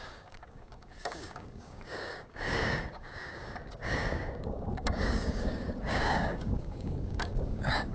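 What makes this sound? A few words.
breathing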